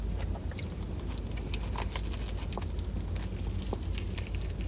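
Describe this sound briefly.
Close-up eating sounds of a breaded fried chicken sandwich: bites and chewing with many small crunches and clicks, over a steady low hum.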